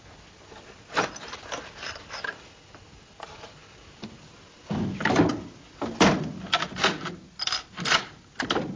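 Metallic clicks and clacks of a bolt-action rifle being handled and loaded: a few light clicks about a second in, then a quick run of louder, sharper clacks as the bolt and action are worked.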